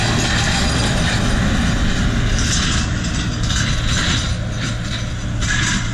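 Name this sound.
tractor engine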